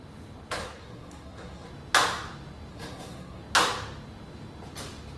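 Plastic clips on an LED grow light snapping onto a PVC pipe frame: four sharp clicks, each with a short ring, the second and third the loudest.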